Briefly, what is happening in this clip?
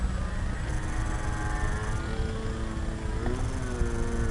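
Radio-controlled foam airplane's motor and propeller whining in flight, its pitch gliding up and down with throttle over a steady low rumble.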